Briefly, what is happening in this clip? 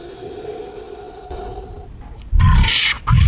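A man's very deep voice, slowed down and given echo, growling out German verse in several short bursts.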